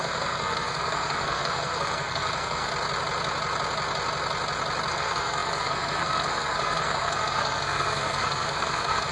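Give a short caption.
Truck engine idling, its exhaust exiting through an open Badlanz electric exhaust cutout.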